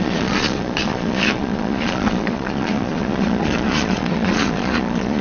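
Trading cards being slid and flipped past one another in the hands: faint, soft swishes at irregular intervals.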